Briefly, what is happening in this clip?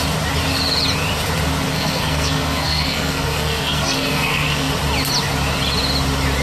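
Countryside ambience.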